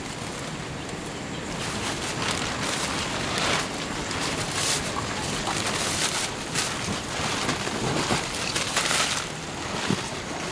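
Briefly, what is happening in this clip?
Heavy rain falling steadily.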